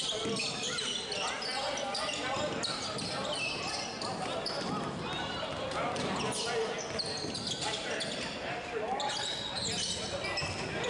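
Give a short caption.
Indoor basketball game: a basketball dribbling and bouncing on a hardwood gym floor, sneakers squeaking, and players calling out, all ringing in a large echoing gym.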